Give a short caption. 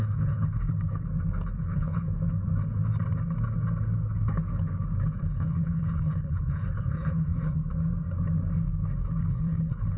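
Onboard sound of a small electric Power Racing Series kart driving at speed: a steady motor and drivetrain drone with constant rattling and clattering from the chassis as it runs over the track.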